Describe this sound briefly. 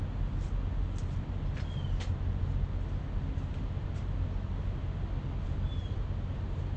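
Steady low rumble of idling diesel truck engines.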